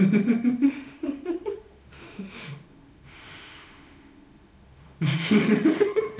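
Stifled giggling and laughter through closed lips, from people holding mouthfuls of water. It goes quieter in the middle, then breaks into a louder burst of laughter near the end.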